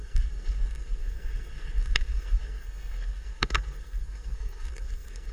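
Downhill mountain bike rolling over a rough dirt trail, the wind rumbling on the helmet camera's microphone. Three sharp clacks from the bike jolting over bumps, about a half, two and three and a half seconds in.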